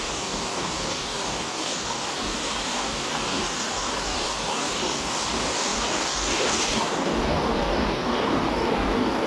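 Mountain stream running over rocks and small cascades: a steady rush of water that grows a little louder about two-thirds of the way through.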